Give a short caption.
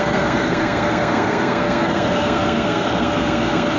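Rotogravure printing machine's hot-air dryer blower running.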